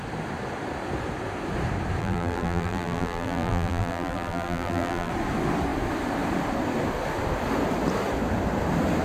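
Water rushing and splashing around an inflatable ring tube as it slides down an enclosed water-slide tube, getting a little louder about one and a half seconds in.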